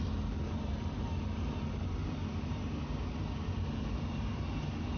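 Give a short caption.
Car driving along a paved road, heard from inside the cabin: a steady low rumble of engine and tyres, with a few faint clicks.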